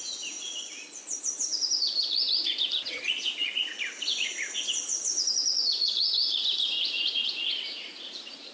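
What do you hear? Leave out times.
Songbirds singing and chirping, several overlapping songs with rapid trills and high repeated notes, rising and falling in waves.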